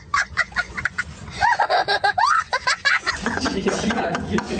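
A person laughing in a run of short, high-pitched bursts about two seconds in, among voices talking, with talk taking over near the end.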